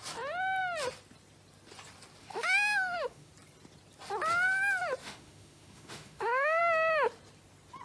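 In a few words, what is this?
cat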